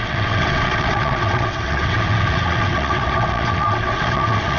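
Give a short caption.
Race car engine idling and running at low speed, heard from inside the cockpit as a steady low rumble.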